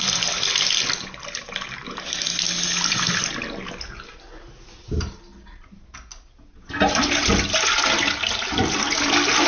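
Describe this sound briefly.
A bathroom basin tap running into the sink in spells, turned on and off.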